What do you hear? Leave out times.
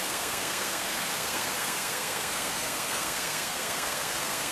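Waterfall pouring off a rock ledge into a shallow pool.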